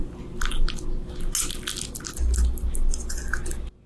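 Close-miked food sounds of a fork pressing into a fried egg on saucy jjapaguri noodles: a run of short, soft clicks and squishes that stops abruptly near the end.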